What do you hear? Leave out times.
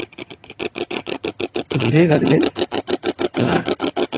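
A spirit box (ghost box) app on a phone sweeping radio stations, giving a fast, even, choppy stutter of static with snatches of voice-like sound.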